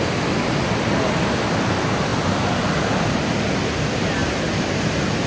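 Steady rush of water pouring over a waterfall and through rocky rapids in a stream.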